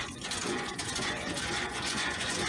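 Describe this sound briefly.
Lever-action hand pump being worked: the handle and pump mechanism clank while water splashes from the spout onto the concrete.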